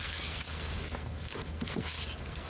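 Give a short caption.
Water lapping and sloshing against a sea fishing kayak's hull, over a steady low rumble, with scattered small knocks and clicks from handling on board.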